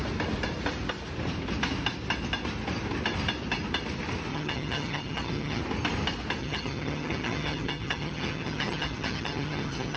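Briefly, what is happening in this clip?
Indian Railways goods train of petrol tank wagons running on the track, its wheels clattering steadily over the rail joints.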